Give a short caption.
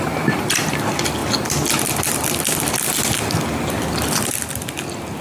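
Eating sounds of crispy pork knuckle: irregular, sharp crunches of the crackling skin being bitten and chewed, with softer chewing between.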